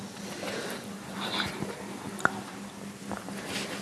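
Makeup blending sponge dabbed against the face: faint, soft, irregular pats, with one sharper click about two and a half seconds in.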